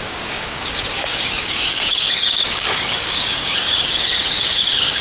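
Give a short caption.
A hooked fish splashing at the surface beside a small boat.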